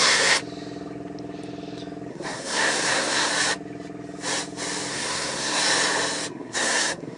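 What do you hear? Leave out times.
Airbrush spraying paint.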